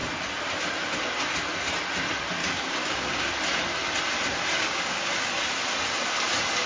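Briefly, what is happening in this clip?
MTH Rail King O-gauge 2-8-0 steam locomotive pulling passenger cars on three-rail tubular track: a steady mechanical running noise of motor, gears and wheels on the rails. Its sound system has been stripped out, so there are no chuffs or whistle, only the running noise.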